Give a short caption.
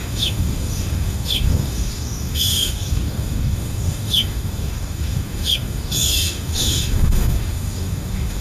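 European starlings calling: scattered short chirps and falling whistles, with a few harsh, raspy runs of quickly repeated notes.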